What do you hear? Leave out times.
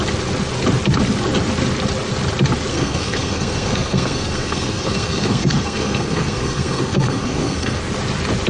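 Steady engine hum and road noise inside a moving ambulance.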